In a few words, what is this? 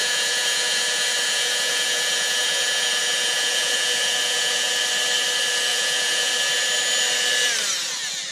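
hand mixer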